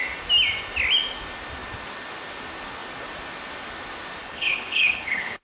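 Short chirping calls, each sliding down in pitch, over a steady hiss: four in quick succession, then three more about four and a half seconds in. The sound cuts off suddenly near the end.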